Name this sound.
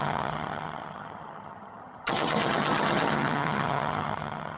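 machine gun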